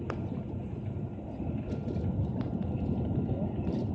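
Steady low rumble of a tour bus's engine and road noise, heard from inside the cabin while the bus drives along a mountain road, with a few light clicks or rattles.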